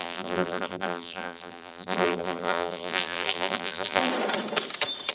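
Birds chirping, with a run of quick footsteps and the clop of a horse's hooves.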